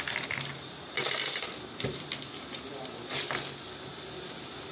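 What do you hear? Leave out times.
Frozen raspberries being handled, knocking and clicking against a plate and rustling in a plastic bag: irregular hard little clicks and taps with crinkling plastic.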